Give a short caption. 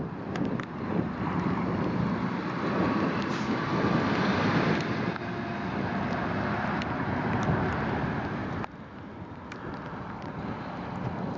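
A Kenworth T680 semi truck's diesel engine pulling away and driving past.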